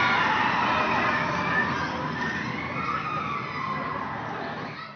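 Riders screaming as a train of an Arrow Dynamics suspended swinging coaster swings past, over the rumble of the train running on the track. It fades away about five seconds in.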